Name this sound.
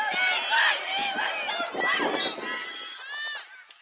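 shouting voices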